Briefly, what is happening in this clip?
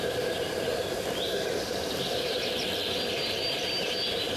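Outdoor ambience with several small birds calling.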